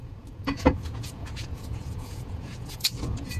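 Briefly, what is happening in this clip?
Cleaver chopping raw chicken breast on a bamboo cutting board.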